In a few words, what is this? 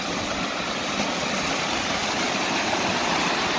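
stream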